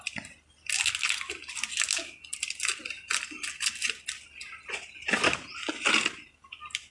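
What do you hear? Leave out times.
Crinkling and tearing of the wrapper of a pack of M-seal epoxy putty as it is opened and handled, in irregular crackly bursts.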